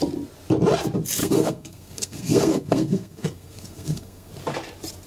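Flexible TPU gasket rubbing and scraping against a 3D-printed plastic part as it is worked into place, in irregular bursts.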